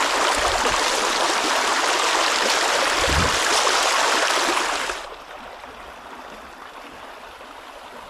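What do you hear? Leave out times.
Shallow stream water splashing and rushing steadily as someone wades through it close to the microphone.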